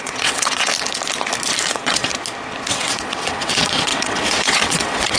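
Foil wrapper of a Pokémon TCG Breakthrough booster pack crinkling and tearing as it is handled and ripped open, a dense run of irregular sharp crackles.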